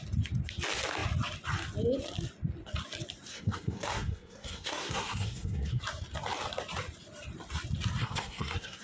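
A cardboard parcel being torn open by hand: packing tape ripping and cardboard flaps scraping and rustling in irregular bursts, with a short rising squeak about one and a half seconds in.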